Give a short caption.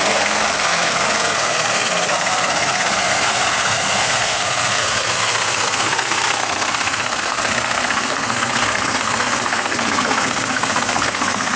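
Boeing Stearman biplane's radial engine running as the plane taxis on the ground, steady and loud.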